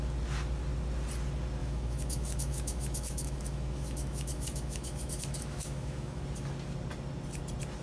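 Grooming shears snipping through a Bichon puppy's fur as its head is trimmed: quick runs of small metallic cuts, thickest in a flurry from about two to five and a half seconds in. A low steady hum sits underneath.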